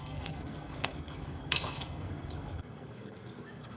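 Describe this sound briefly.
Chopsticks and a spoon clicking and scraping against a non-stick frying pan as noodles are gathered up. The clicks are scattered.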